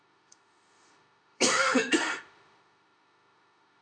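A man gives a short cough about one and a half seconds in, loud against near-silent room tone.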